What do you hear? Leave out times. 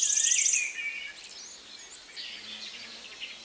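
Several songbirds chirping and singing over one another in a busy, overlapping chorus.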